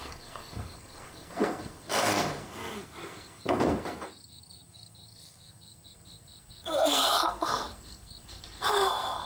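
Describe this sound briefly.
Crickets chirping steadily, with a person groaning and a woman moaning and sobbing in pain in short loud cries.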